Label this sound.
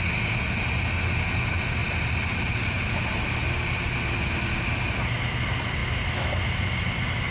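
TIG welder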